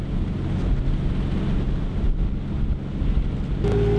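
Oyster boat's engine running under way, with wind buffeting the microphone and the wash of the wake. Near the end the sound switches abruptly to a steadier machine hum with a high whine.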